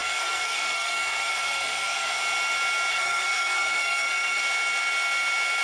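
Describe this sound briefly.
Heat gun blowing hot air onto rhinestone chain to melt low-temperature solder.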